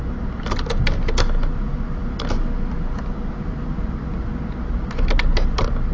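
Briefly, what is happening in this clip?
Computer keyboard keys and mouse buttons clicking in about five short quick groups, over a low steady hum.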